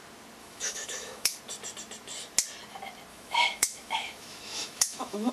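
Four sharp clicks, evenly spaced a little over a second apart, with short breathy hissing sounds between them and a voice beginning to hum or speak near the end.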